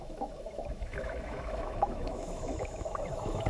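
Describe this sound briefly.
Scuba diver breathing through a regulator underwater.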